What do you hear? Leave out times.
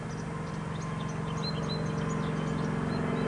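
Kamov Ka-26 helicopter with its two nine-cylinder radial engines, a steady drone growing slowly louder as it comes closer. Songbirds chirp repeatedly over it.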